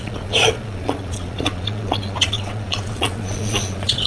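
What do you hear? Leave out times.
Close-up chewing and crunching of food by a person eating with his hands, many short crisp clicks scattered throughout, over a steady low hum.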